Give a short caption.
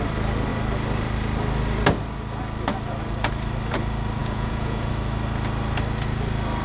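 Small engine of a hydraulic rescue-tool power unit running steadily, with several sharp metallic cracks from the hydraulic tool working on the car body.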